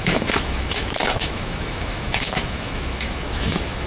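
Small plastic oscilloscope probe accessories being handled: a few scattered clicks and rustles, with a cluster about a second in and another about two and a half seconds in.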